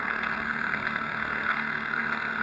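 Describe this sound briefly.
Maytag Model 72 twin-cylinder two-stroke engine powering a homemade motorbike, running steadily as the bike rides along, heard up close from the frame.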